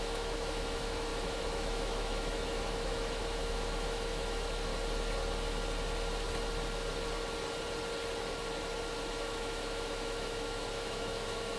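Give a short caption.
MAN Lion's City 12C Efficient Hybrid diesel mild-hybrid city bus running steadily: a constant mid-pitched hum with fan-like whirring over a low rumble.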